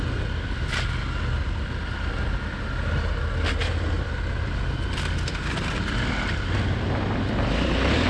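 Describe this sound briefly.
Adventure motorcycle engine running steadily at trail speed on a dirt track, with wind noise on the microphone.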